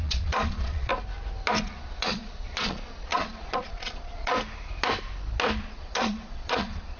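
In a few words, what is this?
wood chopping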